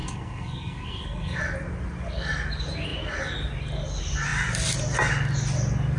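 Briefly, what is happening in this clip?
Crows cawing over and over.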